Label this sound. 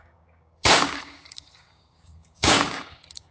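revolver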